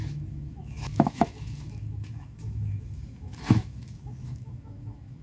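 Plastic grocery bags crinkling as food is handled and set down on a wooden table, with two short louder sounds about a second in and another near the middle.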